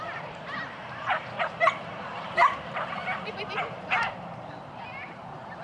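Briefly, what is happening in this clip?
A dog barking repeatedly in short barks, in two quick runs.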